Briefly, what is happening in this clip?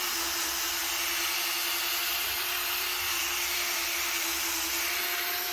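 Milwaukee cordless mini polisher with a foam pad buffing cutting compound into a car's painted wing mirror after wet sanding.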